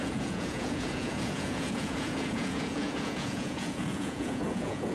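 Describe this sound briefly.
Loaded flatcars and tank cars of a long freight train rolling past, a steady rumble and clatter of steel wheels on the rails.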